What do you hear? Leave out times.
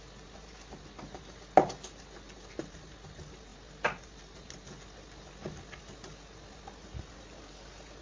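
Wooden spatula mashing and stirring cooked tapioca with grated coconut in a steel pot: scattered soft knocks and scrapes against the pot.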